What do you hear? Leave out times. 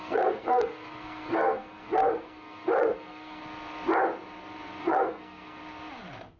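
Electric coffee grinder running with a steady whir, while a dog barks at it again and again in short loud barks, often in pairs.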